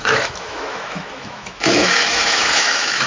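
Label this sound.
motor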